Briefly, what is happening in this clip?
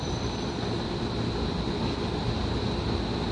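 Electric commuter train standing at the platform: a steady hum and hiss from the stopped train and the station, with a thin high tone held throughout.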